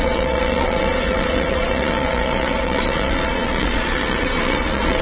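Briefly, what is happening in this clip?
Centrifugal vegetable-oil filter running: its electric motor and spinning bowl make a steady, unchanging machine hum and whine.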